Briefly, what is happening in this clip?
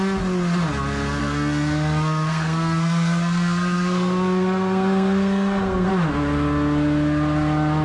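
Carbureted four-cylinder engine of a Chevrolet Caravan race car, heard from inside the car at racing speed.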